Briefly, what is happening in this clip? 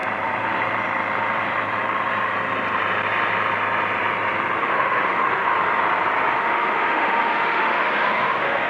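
Small diesel locomotive of a narrow-gauge beach train running at a steady pace as it hauls its carriages, its engine a constant low hum.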